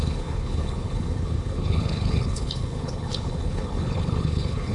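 Siamese cat purring steadily, close up, with a few faint high ticks about halfway through.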